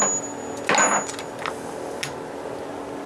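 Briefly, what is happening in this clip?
DeWalt cordless power tool spinning out valve cover bolts in short bursts, about nine in all.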